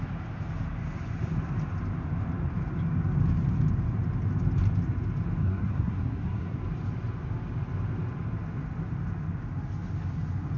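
Steady low rumble of a car driving, engine and tyres on the road heard from inside the cabin.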